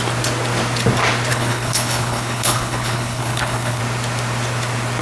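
Lock pick clicking against the pins inside a Rav Bariach pin-tumbler padlock during single-pin picking: a sharp click at the very start, the loudest, then a few fainter clicks and ticks over the next three seconds and one more near the end.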